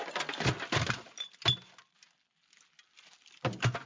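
Lake trash, including bottles, being dumped from a mesh bag into a plastic-lined metal trash can. Items clatter and clink as they fall, with heavy thumps about half a second in and again near the end, and a brief glassy ring in the middle.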